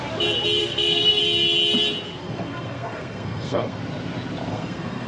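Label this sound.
vehicle horn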